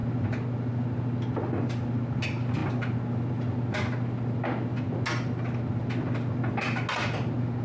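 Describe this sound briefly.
LG Mega Capacity clothes dryer tumbling a load of stuffed animals: a steady low hum from the running drum, with irregular clicks and knocks as the toys drop against the drum and door.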